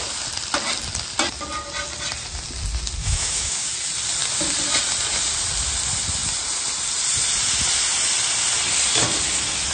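Steaks and diced chorizo potatoes sizzling on a hot flat-top griddle, with a few spatula clicks and scrapes in the first few seconds. The sizzle gets louder about three seconds in, as the steaks are flipped onto their raw side, and then holds steady.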